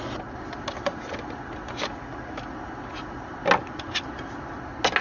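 A few short knocks and clatters, the loudest a little past halfway, as plastic collapsible camping pots and lids are handled and set down on a wooden table, over a steady low background rumble.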